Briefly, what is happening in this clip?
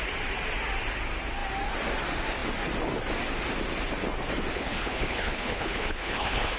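Waterfall pouring into a rocky pool.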